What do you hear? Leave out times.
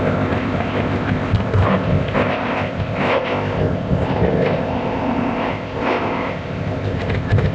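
Gas V8 engine of a 4x4 Ford pickup pulling truck running at full throttle under sled load.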